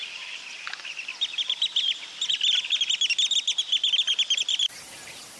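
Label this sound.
bird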